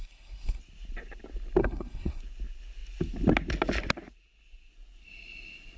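Wind buffeting a helmet camera's microphone as a parachutist touches down on grass, with irregular thumps, scuffs and nylon rustling from the landing and the jumpsuit and canopy. The thumps and rustling are loudest about two and a half to three and a half seconds in, then die down.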